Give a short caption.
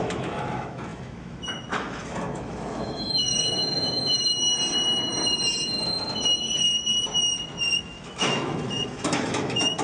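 Double-stack intermodal freight train's well cars rolling past close by, wheels clattering over the rails. A high-pitched wheel squeal comes and goes.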